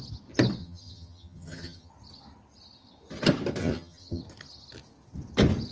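Irregular knocks and clunks from parts being handled in a van's engine bay while the air-intake scoop is being unclipped for removal: single knocks early on, then two short clusters later.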